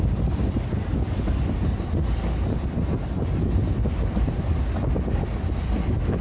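Passenger train running along the track, a steady low rumble with wind buffeting the microphone.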